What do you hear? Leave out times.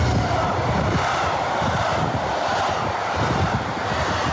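A Freightliner container train passes close at speed.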